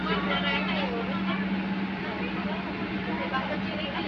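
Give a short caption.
Passengers' voices chattering inside a moving bus over the steady low drone of its engine and road noise.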